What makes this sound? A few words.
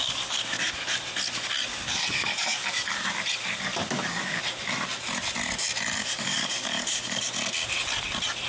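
dog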